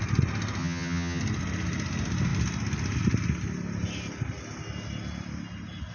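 A small engine running steadily, easing off near the end.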